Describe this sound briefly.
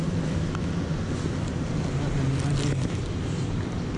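Wind rumbling on the microphone over steady street traffic noise, with scattered short clicks.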